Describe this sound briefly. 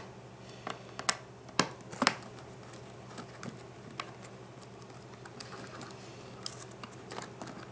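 Irregular sharp clicks and taps of a small screwdriver and fingers working at a Toshiba Satellite laptop's keyboard and plastic case, undoing the screws that hold the keyboard.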